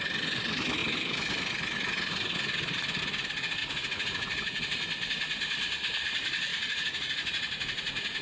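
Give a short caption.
Small 16mm-scale live-steam locomotive running at close range, giving a loud, steady, high-pitched hiss of steam.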